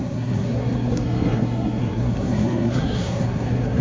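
Graphite pencil drawing on paper, a faint scratching of the lead over a steady low hum in the room.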